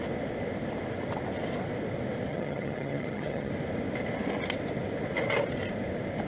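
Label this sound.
stream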